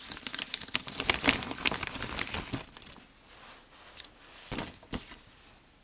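Plastic parts bag crinkling and rustling as a part is pulled out of it by hand. The crinkling is dense for about three seconds, then it goes quieter, with two short rustles later on.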